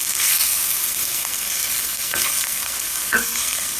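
Food sizzling in hot oil in a pan, a steady hiss, with a couple of light knocks of a utensil against the pan in the second half.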